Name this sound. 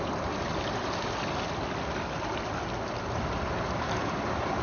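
ocean waves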